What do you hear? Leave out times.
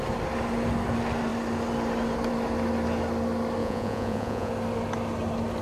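Jet ski engine running at a steady pitch as it tows an inflatable tube ride at speed across the water, over a rush of water noise.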